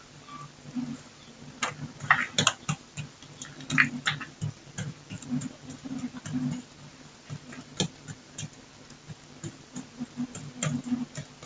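Hands patting and pressing oiled dough out thin on a marble countertop: faint, irregular soft slaps and sticky clicks over a faint low hum.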